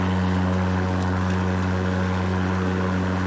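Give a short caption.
Ryobi 40V brushless battery lawn mower running steadily while cutting grass: an even, low-pitched hum from the electric motor and spinning blade.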